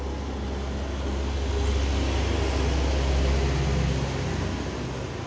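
Steady low rumbling background noise that swells from about a second in and eases off near the end.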